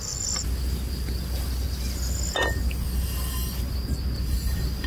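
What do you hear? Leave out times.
A slotted metal skimmer scrapes rose petals out of an enamel bowl into a pan of water.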